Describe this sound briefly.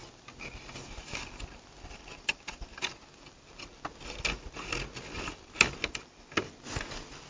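Irregular light clicks and taps of hand work, some a few in quick succession and others spaced out.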